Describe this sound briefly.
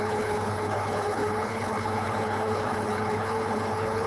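Electric stick blender running steadily as it purées a pot of cooked tomatoes into sauce.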